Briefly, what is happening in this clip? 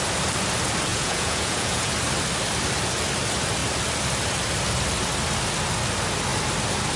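Torrential rain pouring down in a steady, even hiss.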